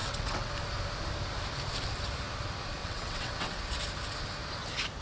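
Knife slicing the hide away from a cow's head, with a few short scrapes of the blade over steady outdoor background noise.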